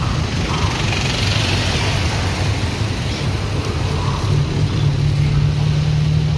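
Tuk-tuk engine running steadily as the tuk-tuk drives along a street, heard from aboard, a loud even hum that holds its pitch.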